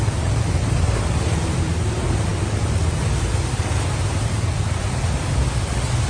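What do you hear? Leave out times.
Steady rushing and splashing of floodwater churned up by cars wading slowly through a flooded road, over a continuous low rumble.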